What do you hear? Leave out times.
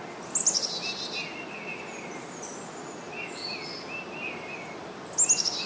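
Several songbirds calling over a steady background hiss: a run of short, repeated chirps keeps going throughout, with higher calls above it. A few louder calls sweep downward in pitch.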